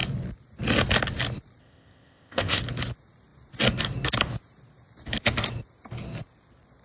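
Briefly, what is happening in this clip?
Kitchen knife chopping celery stalks on a tray: quick runs of crisp knocks as the blade cuts through and strikes the surface, with short pauses between runs.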